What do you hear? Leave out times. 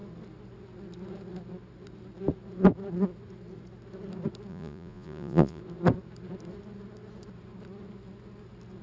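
Wasps buzzing in a steady drone close to the microphone.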